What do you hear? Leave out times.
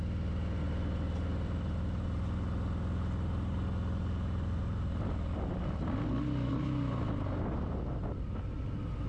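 2020 Harley-Davidson Fat Boy's V-twin, built up to 117 cubic inches with a Screamin' Eagle Stage 4 kit, running at low cruising speed with a steady, deep note.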